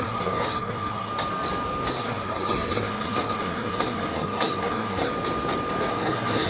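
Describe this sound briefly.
R32 subway car running along open track.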